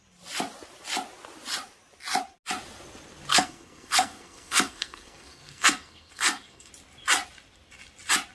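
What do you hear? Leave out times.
Cleaver chopping spring onions on a thick round wooden chopping block.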